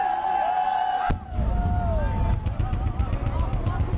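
Display fireworks: wavering whistles through the first second, then one sharp, very loud bang just over a second in. From about two and a half seconds a low rumble with a rapid string of cracks follows as a burst of white comets goes up.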